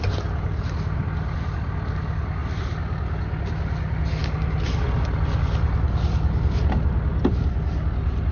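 1993 GMC 2500's 6.5-litre turbo diesel V8 idling steadily while the truck creeps along in four-low, with a few scattered crackles of footsteps on the leaf-covered ground.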